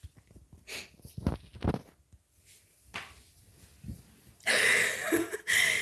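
A couple of soft thumps, then two loud breathy exhalations close to the microphone, about four and a half and five and a half seconds in.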